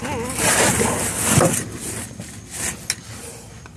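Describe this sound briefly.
Irregular scrapes, knocks and rustling from someone moving about and handling things under a car, with a few faint muttered sounds.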